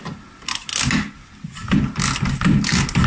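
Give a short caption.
Metal tools clicking and scraping.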